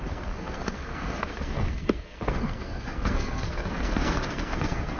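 Downhill mountain bike riding down a wet, muddy trail: a steady rush of wind and tyre noise, broken by scattered sharp clatters from the bike over bumps.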